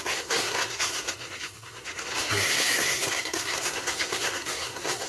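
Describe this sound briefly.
Badger-hair shaving brush scrubbing shaving soap lather onto a stubbled face: a faint, continuous run of quick scratchy, wet swishing strokes. The knot is holding too much water, so the lather is wet and spattering.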